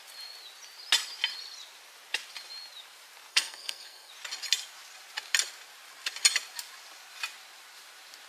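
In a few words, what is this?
knocking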